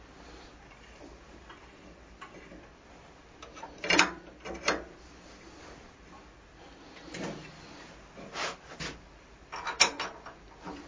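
Short bursts of metallic clicking and rattling, in four or so clusters, as a lathe's three-jaw chuck and its indexing plate are turned and positioned by hand.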